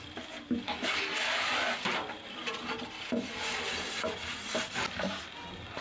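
Long thin wooden rolling pin (oklava) rolling and rubbing over floured yufka dough on a wooden board, with a handful of sharp wooden knocks as the pin strikes the board, the loudest a little past the middle.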